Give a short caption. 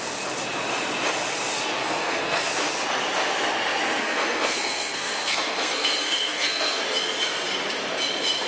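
An R142 subway train pulling out of the station with a steady rolling rumble.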